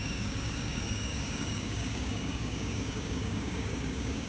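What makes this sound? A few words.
turbine engine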